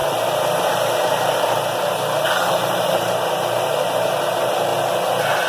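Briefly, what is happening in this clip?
Bench belt sander running steadily while a small flat piece of metal is held against its moving abrasive belt, grinding. The grinding tone brightens and fades several times as the contact changes.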